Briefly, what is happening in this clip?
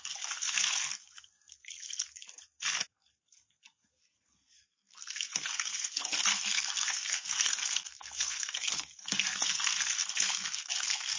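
Dry powdered red dirt poured in a stream into a tub of muddy water: a hissing, splashy pour in several long runs with short breaks.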